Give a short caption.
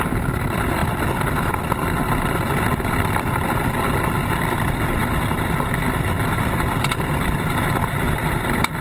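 Polaris RZR side-by-side running steadily at driving speed, heard close from its front bumper, with a dense rumble from the dirt and gravel track.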